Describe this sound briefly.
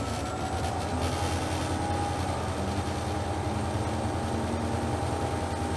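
Diesel locomotive engine running, heard from the locomotive's roof.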